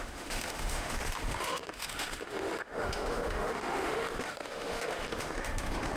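Skateboard wheels rolling over concrete, broken by sharp clacks of the board popping and landing. The sound breaks off abruptly about two and a half seconds in and again near the end.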